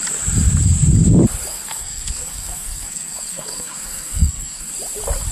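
Low rumbling bumps from movement on a small boat, loudest about a second in and again briefly near the end, with scattered small clicks. A steady high insect drone runs underneath.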